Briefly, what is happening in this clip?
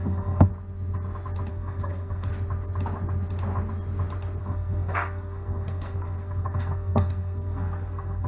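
Scattered computer mouse clicks over a steady low electrical hum.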